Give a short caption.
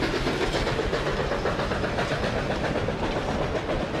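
Rio Grande K-28 narrow-gauge steam train running, a steady noise of wheels and cars on the rails, with dense small clicks running through it.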